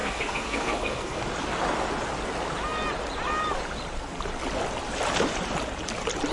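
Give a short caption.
Sea waves washing onto a beach.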